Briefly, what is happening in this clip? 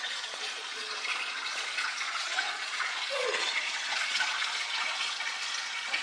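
Steady rush of running water, an even splashing hiss without pauses.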